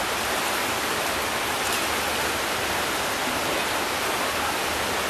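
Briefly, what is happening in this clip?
Fast-flowing river current rushing past the bank: a steady, even rush of water.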